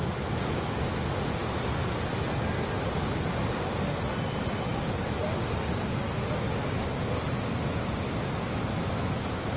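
Flooded river in spate: a steady, loud rush of muddy water churning through standing waves as the torrent carries sediment downstream.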